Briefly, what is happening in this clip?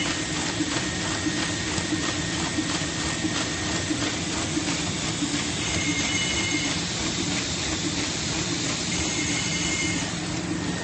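MAN Roland 704 sheet-fed offset press running in production: a steady mechanical clatter with a fast, regular beat from the sheet feeding. Short high whistling tones come and go over it.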